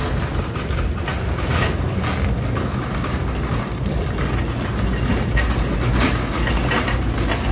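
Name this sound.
footsteps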